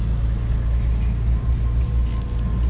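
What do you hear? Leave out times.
Jeep Cherokee engine running steadily under load from inside the cab while towing a log arch carrying a heavy oak log over rough woodland ground. Many short knocks and clunks come from the vehicle and the towed rig jolting over the bumpy trail.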